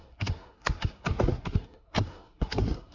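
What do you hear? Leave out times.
Close small-arms gunfire.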